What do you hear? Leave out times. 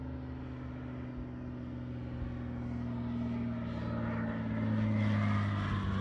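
Single-engine propeller airplane flying low overhead.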